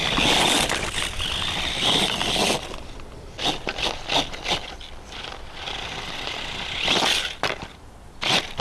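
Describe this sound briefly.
Small RC truck with 3D-printed paddle tires driving through sand: irregular scraping and crunching, with scattered sharp clicks.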